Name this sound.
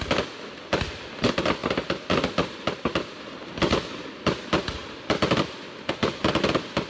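fireworks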